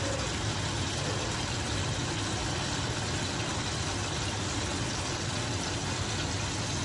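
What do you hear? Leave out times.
Steady, even hiss of a stove's range-hood exhaust fan running.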